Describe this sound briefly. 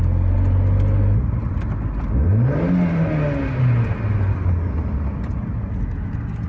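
Turbocharged four-cylinder engine of a 2010 Chevrolet HHR SS, heard from inside the cabin, pulling hard several times.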